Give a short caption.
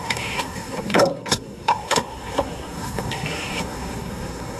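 Scattered metal clicks and knocks of a wrench and hands working at an engine's mechanical cooling fan as it is threaded onto the water pump shaft. The taps come in small clusters, with a steady low background between them.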